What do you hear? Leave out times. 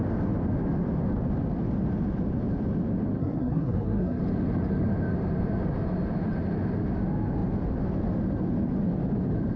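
Bolliger & Mabillard inverted roller coaster train running the course at speed: a steady, loud roar of the wheels on the steel track.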